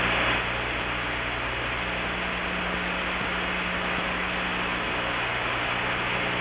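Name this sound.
radio static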